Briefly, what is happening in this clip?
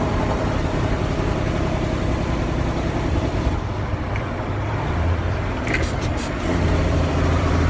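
Cummins diesel engine of a 1998 International 9400 truck running, heard from inside the cab. The engine note eases off and picks up again several times as the driver changes gears on the 10-speed Spicer manual transmission.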